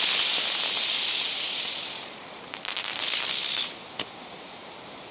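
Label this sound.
firework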